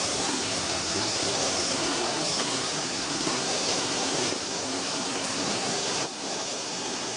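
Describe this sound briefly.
A river rushing below the trail: a steady, even wash of flowing water.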